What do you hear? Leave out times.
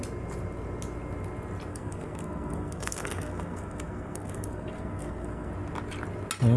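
Eating sounds.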